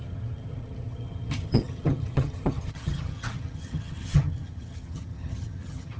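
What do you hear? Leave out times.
Handling knocks as a 4L80E rear planetary gear set, a heavy steel part, is handled and set down on shop towels on a counter.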